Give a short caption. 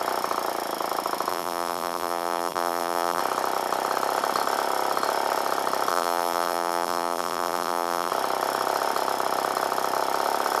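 Tartan 22 cc two-stroke model engine, converted to spark ignition, running steadily on a test stand and turning a propeller.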